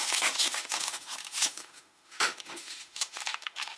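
Cardboard blister card being torn apart and its clear plastic blister crinkled while a die-cast toy car is freed from the packaging. A run of crackling, tearing noises with a short pause about halfway through.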